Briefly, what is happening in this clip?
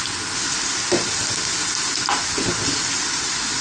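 Onion, garlic and panch phoron (five-spice seeds) frying in hot oil for a tempering (baghar), with a steady high sizzle. A spatula stirs through it, and there are scattered sharp clicks and pops. The tempering is browning to golden.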